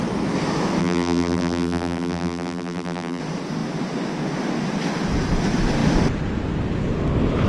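Ocean surf breaking and washing up the beach, with wind on the microphone.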